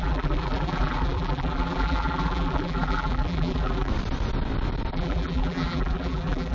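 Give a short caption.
A 150 cc underbone motorcycle's engine running steadily while riding on the road, under heavy wind noise on the helmet microphone.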